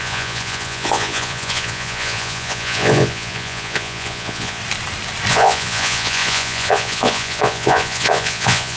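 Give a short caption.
Rice and egg sizzling in a granite-coated nonstick frying pan as they are stir-fried for fried rice.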